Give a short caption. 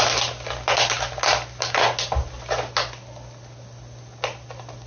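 Packets of label-printer paper rolls rustling and crinkling as they are pushed into the zippered mesh pouch of a hard-shell storage case, in quick irregular crackles and clicks.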